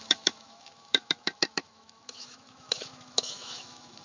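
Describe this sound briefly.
Long metal spatula scraping and clinking against a wide steel karahi while rice and onions for khichuri are stirred and fried, with the food sizzling.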